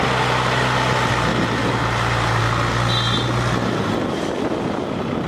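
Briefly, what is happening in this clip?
JCB backhoe loader's diesel engine running steadily as the machine drives closer, growing gradually louder.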